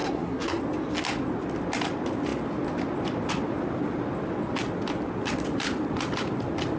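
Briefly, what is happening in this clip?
A plastic 3x3 Rubik's cube turned quickly by hand: irregular clicks and clacks of the layers snapping round, a few sharper than the rest, over a steady low hum.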